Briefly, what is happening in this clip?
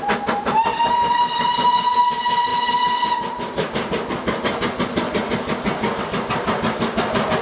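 Steam locomotive approaching under power, its exhaust beating in a regular rhythm that grows louder as it nears.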